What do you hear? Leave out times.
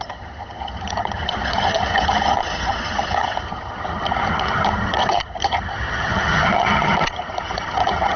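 Skis scraping over firm, chopped piste snow on a downhill run.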